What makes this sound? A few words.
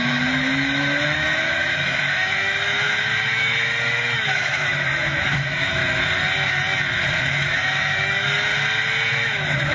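race car engine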